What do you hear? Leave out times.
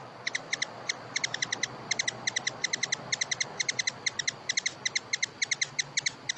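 Hummingbird chattering.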